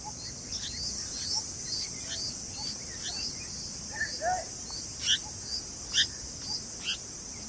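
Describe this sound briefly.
Red-vented bulbul nestlings begging for food with short, high chirps again and again, over a steady high drone of crickets.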